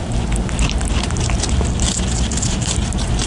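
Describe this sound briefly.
Prairie dog nibbling and chewing a piece of Korean melon (chamoe), picked up close by a clip-on microphone worn on its body: many quick crunching bites and wet clicks over a steady low rumble.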